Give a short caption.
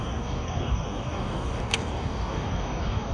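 Wind buffeting the microphone as a steady low rushing noise.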